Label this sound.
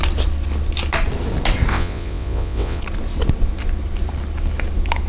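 foil wrapper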